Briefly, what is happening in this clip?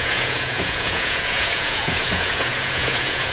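Chicken and ground spices sizzling in ghee in a metal pot, a steady frying hiss, while a wooden spoon stirs through the masala with a few soft knocks against the pot.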